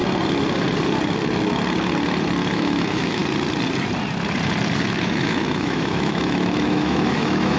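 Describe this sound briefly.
Several riding lawn mower engines running at once, a steady mixed drone, as the mowers are driven about in a lawn mower demolition derby.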